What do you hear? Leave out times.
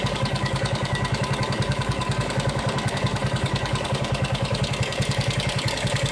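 Ducati 350 Sebring single-cylinder four-stroke engine idling steadily with an even beat.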